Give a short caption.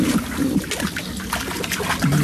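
A child jumping feet-first into a swimming pool.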